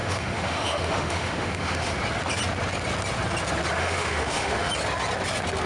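Off-road quad and side-by-side engines running at low speed, a steady low hum, swelling as a Can-Am quad passes close by about three and a half seconds in. Many small clicks and crackles throughout, from tyres over stones and twigs on the trail.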